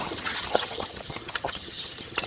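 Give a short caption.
Two-month-old baby goat sucking water from a plastic feeding bottle: a steady run of quick wet clicks and sucks at the teat.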